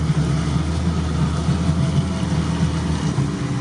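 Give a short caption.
UAZ-469 engine running under load, heard from inside the cab, its pitch rising and falling as the throttle is worked.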